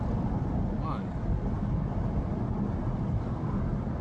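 Steady road and engine noise heard inside a moving car's cabin, with a brief murmur of voice about a second in.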